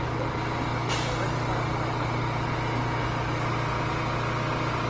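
Subway train standing at the platform, its equipment giving a steady low hum, with a short hiss of air about a second in.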